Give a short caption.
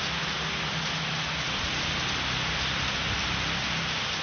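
Steady rain falling on grass, trees and a wet concrete path, an even hiss.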